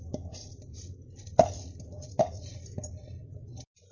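Soaked masoor lentils being scraped off a plate and stirred with a wooden spatula in an aluminium pressure cooker: light scraping with a handful of sharp knocks against the pot, the two loudest near the middle.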